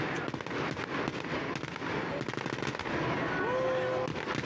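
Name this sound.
fireworks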